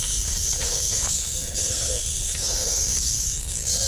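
A rattlesnake rattling its tail in warning: a steady, high buzz that never lets up.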